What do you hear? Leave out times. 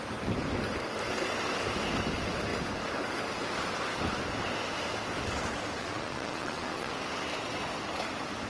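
Waves and surf with wind buffeting the microphone.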